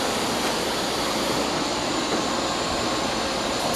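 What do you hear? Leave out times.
Daewoo ACE-H80 horizontal machining center's automatic pallet changer cycling.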